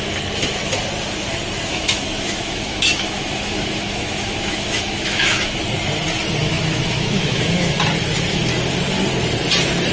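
Serving spoons and dishes clinking at a food counter: a few short, sharp clinks now and then over a steady background hum.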